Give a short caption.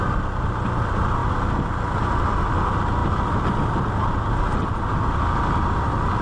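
Motorcycle running steadily at road speed, its engine blended with a continuous low rumble of wind and road noise.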